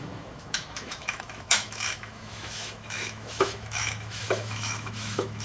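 Ratchet wrench and socket working the connecting-rod bolts of a short block: irregular sharp metallic clicks and clinks of steel tools on the crank and rod caps while the bolts are run down for torquing.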